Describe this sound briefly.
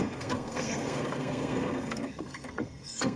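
Epson 7720 inkjet printer running its power-on routine.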